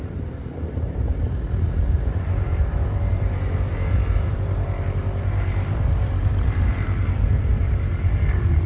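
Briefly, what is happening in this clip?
Light aircraft's piston engine and propeller running at idle close by: a steady low rumble with a faint hum, its level swelling and easing.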